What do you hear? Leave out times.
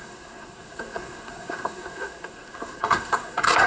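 Plastic filament spool being handled and seated on its spool holder: scattered light clicks.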